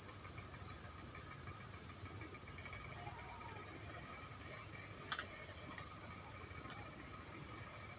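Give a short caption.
Steady, high-pitched chorus of insects calling in the forest, a continuous shrill drone with no break, and fainter lower-pitched insect lines beneath it.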